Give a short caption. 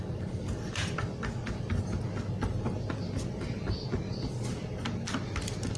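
Metal spoon scraping and clicking against a metal baking tin as a sticky mass of jaggery-coated peanuts and roasted chana is spread and pressed flat.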